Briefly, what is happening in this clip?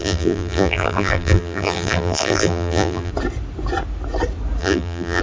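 Screwdriver turning out the Phillips screws of a Pro Co Rat pedal's metal enclosure: an uneven run of sharp clicks and scraping as the screws turn, with a few louder knocks from the box being handled.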